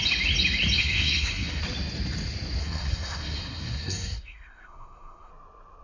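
Outdoor ambience with a bird calling a short repeated chirping phrase, about three a second, over a low rumble. The sound cuts off abruptly about four seconds in, leaving near silence with a faint steady tone.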